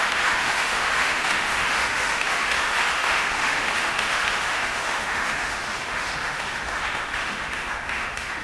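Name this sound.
applause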